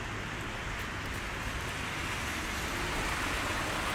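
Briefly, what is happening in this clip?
City traffic on a slushy street: car tyres hissing on wet snow as vehicles pass, rising and falling in slow swells.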